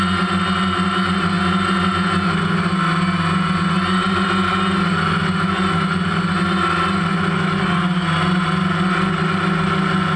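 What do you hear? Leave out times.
Multirotor drone's motors and propellers running in flight, a steady loud hum with several held tones, heard from the camera carried on the drone.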